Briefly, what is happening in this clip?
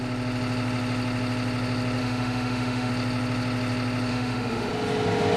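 Self-propelled crop sprayer's engine and drive running, heard from inside the cab as a steady, droning hum.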